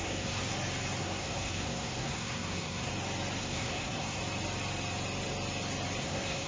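Flour being sifted by hand through a round metal sieve, shaken steadily over a bowl, over a steady hum and hiss.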